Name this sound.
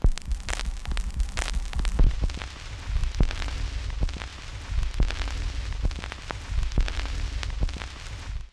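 rumble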